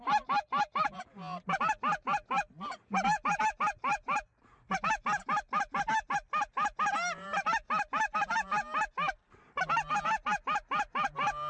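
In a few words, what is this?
goose call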